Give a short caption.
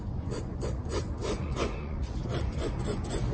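3B graphite pencil sketching on drawing paper.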